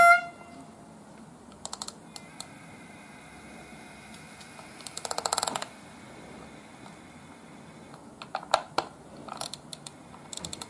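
A short, loud horn toot from the sound decoder's small loudspeaker in the N-scale class 627 railcar model, then scattered light clicks, with a quick run of them about five and a half seconds in.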